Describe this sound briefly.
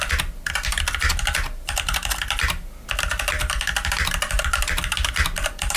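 Typing on a Havit KB487L mechanical keyboard with Jixian red linear switches: a fast, steady patter of keystrokes.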